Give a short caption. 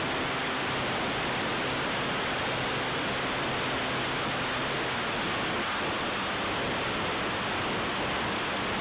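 Loud, steady rush of wind over the onboard camera's microphone of an electric RC trainer plane in flight, with the faint hum of its Turnigy G46 brushless motor and propeller underneath.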